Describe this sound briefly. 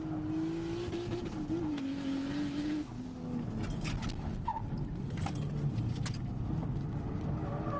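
Nissan R34 Skyline GT-T's turbocharged straight-six heard from inside the cabin under hard autocross driving, its note rising and falling with throttle and gear changes.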